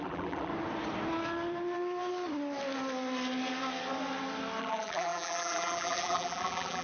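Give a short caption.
Endurance race cars accelerating past one after another, their engines climbing in pitch and dropping back at each upshift, with several engines heard at once.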